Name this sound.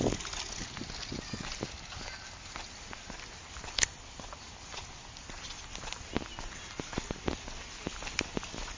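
footsteps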